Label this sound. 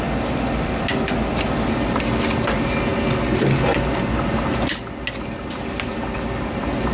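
pick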